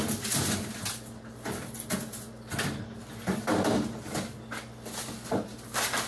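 Groceries being put away into a refrigerator's plastic bottom drawer: a string of knocks and clatters as boxes are pushed in and handled, the loudest about three and a half seconds in.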